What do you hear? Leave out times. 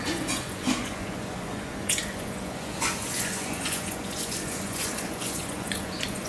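Close-up sounds of eating by hand.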